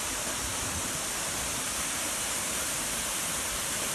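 Little Mashel Falls' water pouring down the rock face close by: a steady rushing hiss.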